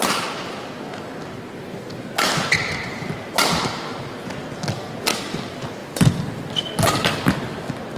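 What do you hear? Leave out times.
Badminton rally.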